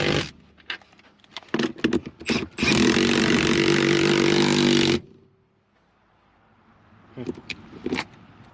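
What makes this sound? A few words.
power tool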